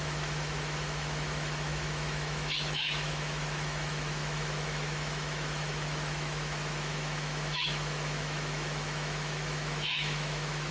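Eurasian eagle-owl chicks giving short, hoarse hissing begging calls: a quick pair about two seconds in, then one each about seven and ten seconds in. They sound over a steady low electrical hum and hiss from the webcam's microphone.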